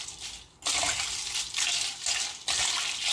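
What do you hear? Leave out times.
Wire-mesh spider stirring shrimp through an ice-water bath in a stainless steel bowl.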